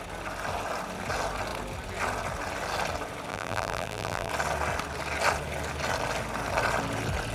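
Electric lassi-churning machine running steadily, its spinning beater whipping curd in a steel pot.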